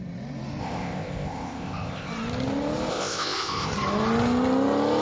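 Drift car engine revving hard, its pitch climbing in several surges and loudest near the end, with tyres squealing and hissing as it slides.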